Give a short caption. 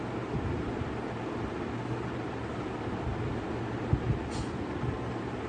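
Steady background noise with a faint low hum, broken by a few short, low thumps.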